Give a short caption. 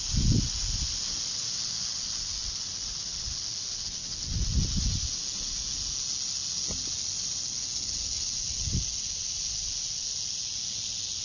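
Rattlesnakes rattling their tails in a steady, high buzz, a defensive warning.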